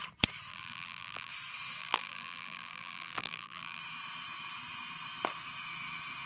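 Small electric gear motors of a radio-controlled toy excavator whining steadily as its boom and arm move, with a few sharp clicks along the way. The whine breaks off briefly under half a second in, then runs on.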